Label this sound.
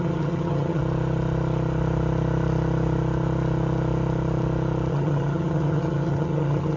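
motorcycle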